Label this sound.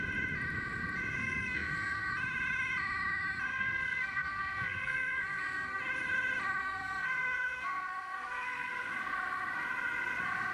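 ambulance siren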